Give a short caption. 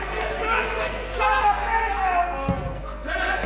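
Live football match sound: indistinct calls and shouts from players and a small crowd, with a few sharp thuds of the ball being kicked.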